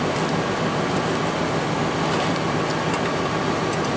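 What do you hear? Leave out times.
Steady, even mechanical noise, like a machine or air-conditioning unit running, with a faint steady tone in it.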